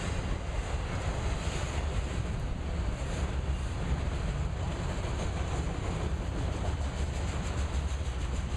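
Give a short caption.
Auto rack cars of a freight train rolling past at a steady speed, their steel wheels running on the rails in an even, continuous rumble.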